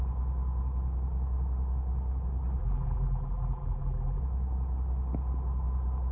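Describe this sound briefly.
A fishing boat's engine running steadily.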